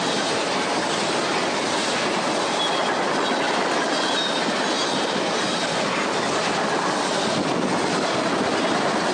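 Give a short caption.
Freight cars of a fast-moving Canadian National freight train passing close by: steady, loud rolling noise of steel wheels on the rails with clickety-clack over the rail joints.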